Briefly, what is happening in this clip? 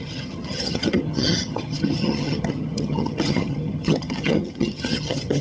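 Scissors cutting and snipping through packing tape on a cardboard parcel, with irregular sharp clicks and scrapes of the cardboard being handled.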